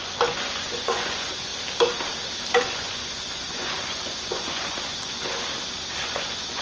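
Potatoes and shishito peppers in a thick soy-gochujang sauce sizzling steadily in a pan as the braise reduces on medium heat. A wooden spoon stirs and knocks against the pan, four sharper knocks in the first three seconds, then lighter ones.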